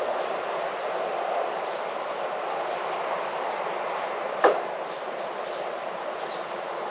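Steady outdoor background noise, with one sharp click a little past halfway and a few faint, high bird chirps.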